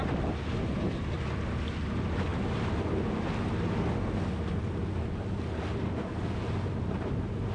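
A small boat's motor running steadily under way, with wind buffeting the microphone and water rushing past the hull.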